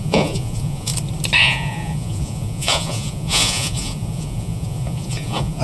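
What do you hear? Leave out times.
Hard plastic graded-card slabs being handled and shuffled.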